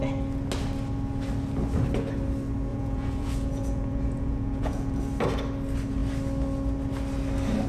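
Mazda Miata's four-cylinder engine running steadily at an even pitch, with a few short knocks and clatters from the stripped car's body.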